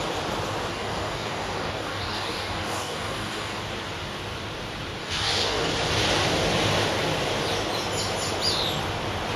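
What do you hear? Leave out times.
Surf breaking on a sandy beach.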